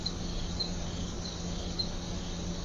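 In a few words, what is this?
cricket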